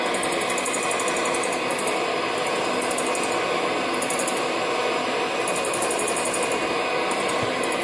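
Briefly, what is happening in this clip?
Moulinex electric hand mixer running steadily, its beaters whisking egg whites and sugar into meringue in a glass bowl.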